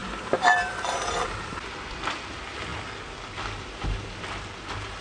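A knife pushing chopped peppers off a wooden board into a frying pan, with a ringing metal clink about a second in. Then a spatula stirring pork mince and peppers in the pan, over a faint sizzle of frying.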